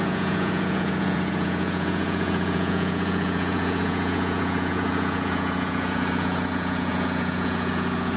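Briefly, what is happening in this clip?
Onan 350DFCC diesel generator set running steadily, a loud constant engine drone.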